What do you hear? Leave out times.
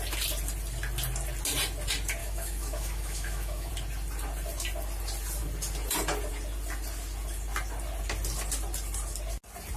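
Metal tongs clicking now and then against a wok as pakcoy is turned in a little sauce.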